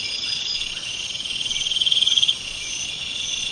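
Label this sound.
cricket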